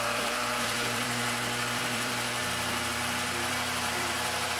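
Toy blender running after its button is pressed: a loud, steady whir.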